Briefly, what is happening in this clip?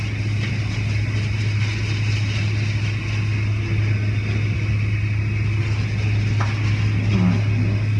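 Automatic tunnel car wash heard from inside the car: a steady low hum with a faint hiss of spray as cloth and brush strips work over the car.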